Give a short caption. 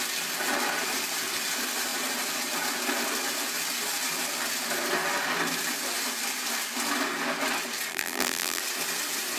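Small two-outlet electric corn thresher running steadily under load as ears of corn are fed in, the motor's hum mixed with the rattle of kernels being stripped off the cobs and thrown out.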